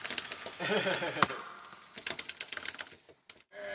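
Rapid, irregular clicking and tapping, with a short burst of voice about a second in; the clicks thin out and stop shortly before the end.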